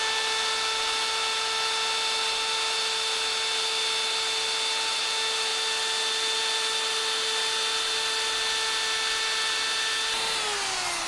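Handheld router with a small round-over bit running at full speed, a steady high whine with a rasping cut as it rounds over the edge of a wooden cutting board. Near the end it is switched off, and the whine falls steadily as the motor spins down.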